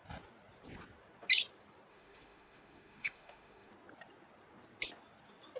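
Peach-faced lovebirds giving a few short, shrill chirps, the loudest about one and a half seconds in and again near the end, with soft knocks and scuffles between.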